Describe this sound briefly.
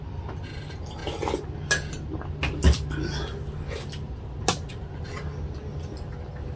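Cutlery and dishes clinking during a meal: a spoon and fork tapping and scraping plates and bowls, in scattered separate clicks.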